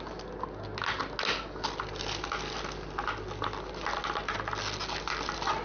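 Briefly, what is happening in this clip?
Plastic packaging crinkling, with many small irregular clicks and crackles, as a blister-packed screwdriver and socket set is handled.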